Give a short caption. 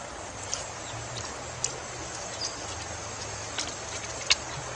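Riverside ambience: a steady hiss from a shallow stream under a faint low hum, with a handful of sharp clicks and taps as grilled fish is picked apart by hand from a woven basket tray.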